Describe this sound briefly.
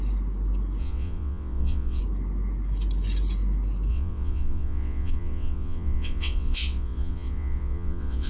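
Small 3D-printed plastic case being handled and taken apart: scattered light plastic clicks and knocks.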